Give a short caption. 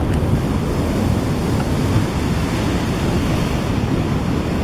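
Steady rushing noise of wind and open-sea water with a low rumble, with no distinct calls or splashes standing out.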